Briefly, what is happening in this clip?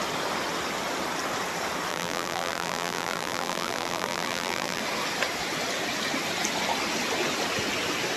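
Forest stream running over rocks, a steady rushing of water.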